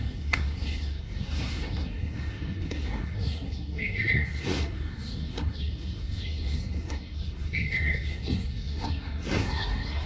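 Hands rubbing and crumbling flour with oil in a clay bowl, a soft dry rustling. A bird chirps briefly twice in the background, about four and eight seconds in.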